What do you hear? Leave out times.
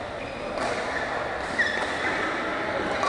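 Badminton rally: sharp racket strikes on the shuttlecock, five or so.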